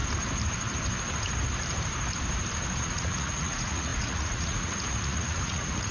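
Heavy rain falling steadily: an even hiss with many close drops ticking, over a low rumble. A steady high-pitched whine sits above it.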